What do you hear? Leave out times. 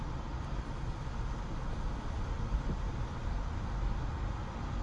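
Car driving in traffic: steady road and engine noise.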